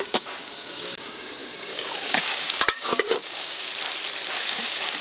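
Fish curry sizzling and bubbling in a metal karahi, a steady hiss, with metal clinks of the pan lid being handled: a couple just after the start and a cluster about three seconds in.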